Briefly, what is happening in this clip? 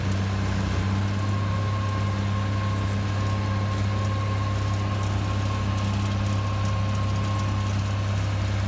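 Massey Ferguson 385 tractor's four-cylinder diesel running steadily under load, driving a Çel Mak forage harvester through the PTO shaft as it chops berseem and blows it into a trailer.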